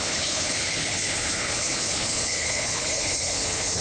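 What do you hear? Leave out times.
Pressure washer running and spraying through a foam cannon.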